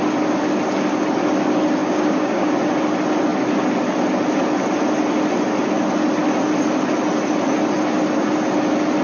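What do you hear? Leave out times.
Tractor engine running steadily at a constant speed: an even, unbroken hum with one constant tone.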